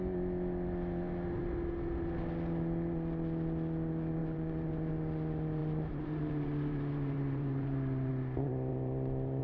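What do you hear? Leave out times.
Suzuki GSX-R 600's inline-four engine heard from the rider's seat.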